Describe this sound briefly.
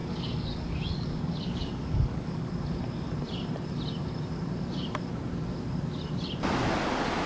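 Outdoor ambience of short, high, irregular chirps with quick pitch glides over a faint steady high whine.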